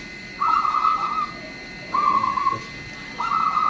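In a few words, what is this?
whistled call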